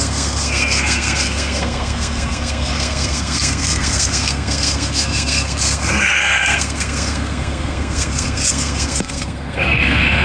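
A wire brush scrubbing the water pump mounting surface on a DD15 diesel engine, cleaning it before the new pump goes on: quick, irregular rasping strokes, with a steady low hum underneath.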